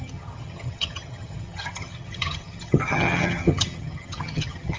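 Eating at a dinner table: chewing, with scattered clicks of dishes and cutlery, and a brief voice about three seconds in.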